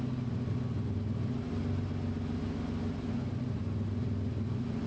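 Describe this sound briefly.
A 1988 Ford Ranger's 2.9 litre V6 running steadily at idle soon after a cold start.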